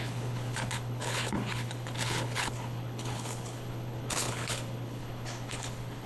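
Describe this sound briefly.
Shop kitchen work sounds.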